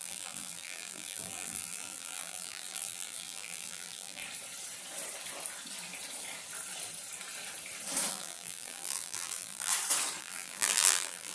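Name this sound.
frying oil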